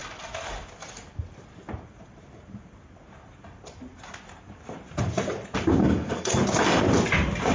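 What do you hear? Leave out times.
Rapid, irregular tapping, scuffling and knocks on a wooden floor.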